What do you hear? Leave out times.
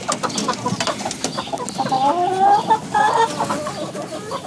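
Chickens clucking.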